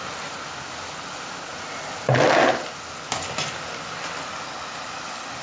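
Food sizzling steadily in hot oil, with one loud clatter about two seconds in and a few lighter clinks a second later.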